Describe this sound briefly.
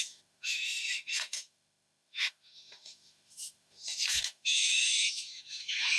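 Steel wool wrapped on a 12-gauge bore mop scrubbing back and forth through the ATI Bulldog shotgun's barrel on a cleaning rod, polishing the bore.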